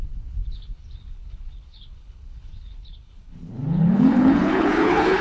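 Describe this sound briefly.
Federal Signal Thunderbolt 1000T outdoor warning siren winding up for a full alert test.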